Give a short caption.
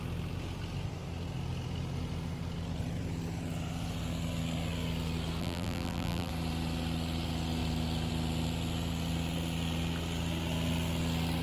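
Diesel farm tractor engines running steadily as tractors pull loaded trailers through shallow floodwater, with water churning around the wheels.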